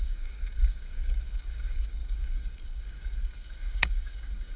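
Wind buffeting the microphone of a bicycle-mounted GoPro and tyres rolling over a dirt path, a low uneven rumble, with a single sharp click a little over three and a half seconds in.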